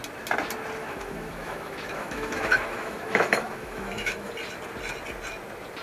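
Metal clinks and scrapes of a hand tool worked against the end cover and shaft of a small electric water pump motor during bearing replacement. Scattered sharp clicks, the loudest a cluster around the middle.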